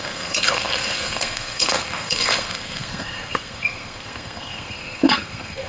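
A spatula scraping and knocking against a kadai, about five sharp knocks in the first two and a half seconds and one more near the end, over a faint sizzle of drumstick stems cooking down in mustard-poppy paste.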